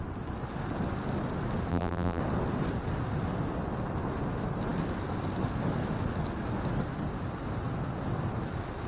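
Steady wind noise buffeting the microphone of a camera mounted on a moving bicycle: an even, unbroken rumble with no distinct events.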